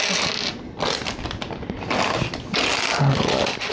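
Clear plastic LEGO parts bag crinkling as it is opened, in two loud bursts with a quieter gap between, along with small plastic LEGO pieces clicking and rattling against each other.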